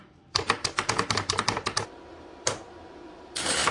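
A sharp click, then a quick run of about a dozen sharp clicks and taps over a second and a half, one more click, and a short burst of rushing noise near the end.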